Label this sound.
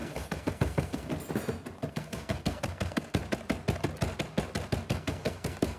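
rolling pin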